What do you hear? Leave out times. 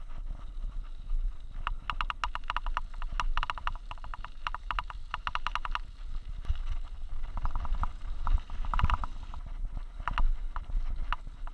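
Handlebar-mounted camera rattling and clattering as its wheeled carrier rolls over a rough path, with a low rumble underneath.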